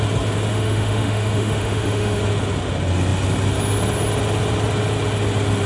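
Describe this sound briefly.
Caterpillar D6R XL bulldozer's diesel engine running under load as the crawler pushes soil, with a steady low hum and a held whine.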